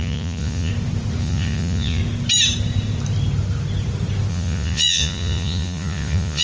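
A bird calls three times, each a short call, over a steady low rumble.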